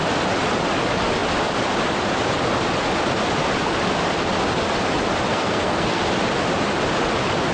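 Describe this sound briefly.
Steady rush of a waterfall cascading down a rocky mountain gorge.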